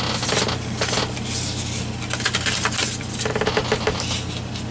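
Paper pieces handled and pressed down onto a junk journal page: a soft rustle of paper, then two quick runs of small crackling clicks near the middle.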